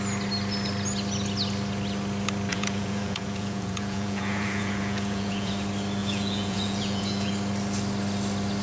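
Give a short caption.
Steady electrical hum of substation power transformers, a low buzz with several overtones.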